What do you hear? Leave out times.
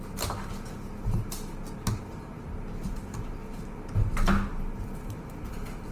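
Light plastic clicks and rustles as a trading card is handled and slid into a rigid clear plastic top loader, with about five sharper ticks spread irregularly through.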